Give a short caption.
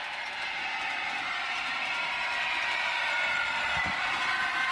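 Model trains running round a layout, with a steady rolling and running sound that swells and fades as they pass.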